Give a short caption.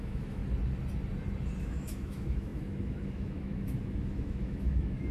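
Cabin of an Airbus A320 at the gate with the door shut: a steady low drone of the ventilation with a constant hum, broken by a few faint clicks.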